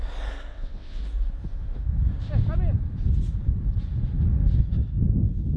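Wind buffeting the camera microphone as a loud low rumble, with a few breathy swishes and a short run of pitched calls about two and a half seconds in.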